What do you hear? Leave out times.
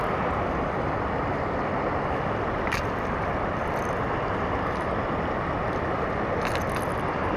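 River water rushing steadily over rock ledges, a constant even hiss.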